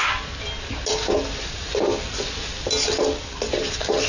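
Metal spatula scraping and knocking against a kadai in uneven strokes, about one or two a second, as a thick spiced masala with chopped tomatoes is stirred and fried, with a sizzle underneath.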